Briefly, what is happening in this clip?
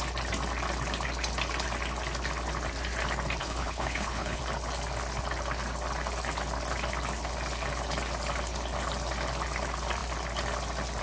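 Spicy red-sauced chicken stew bubbling at a steady boil in a stainless steel pot.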